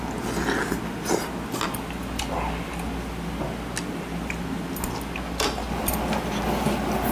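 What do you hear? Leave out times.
A person chewing a mouthful of food, with scattered light clicks of a metal spoon and chopsticks against a bowl.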